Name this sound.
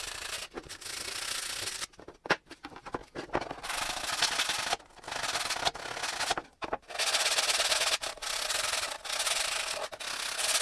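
sandpaper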